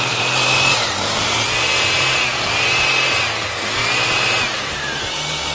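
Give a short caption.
Husqvarna petrol hedge trimmer's small two-stroke engine running under cutting load.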